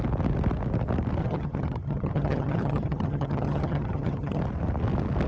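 Gale-force wind buffeting the microphone in a continuous low rumble, mixed with rough sea surging and breaking over the rocks of a breakwater.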